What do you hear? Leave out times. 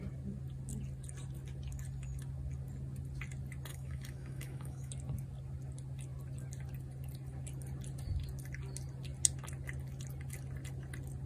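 A cat eating wet cat food from a plate: faint, irregular wet chewing and smacking clicks, with a couple of sharper clicks standing out. A steady low hum sits underneath.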